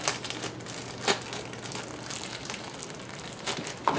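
Protective packaging wrap crinkling and rustling as it is worked off a small object by hand, an irregular run of crackles.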